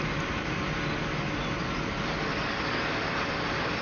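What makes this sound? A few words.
jet aircraft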